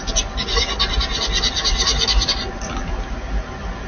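A paper blending stump rubbed in small, quick circles over graphite on drawing paper: a faint, rapid run of scratches, about eight a second, that stops about two and a half seconds in.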